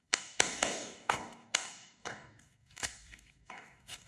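Hard plastic popsicle-shaped case being handled and prised open: a run of about eight sharp clicks and taps, loudest in the first two seconds and growing fainter.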